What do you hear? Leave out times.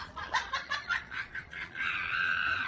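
Rapid, cackling laughter in quick pulses.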